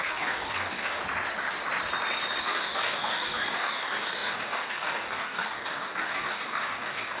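A small group applauding steadily, dense clapping that begins suddenly just before and keeps up throughout. A high, wavering whistle sounds from about two seconds in for roughly two seconds.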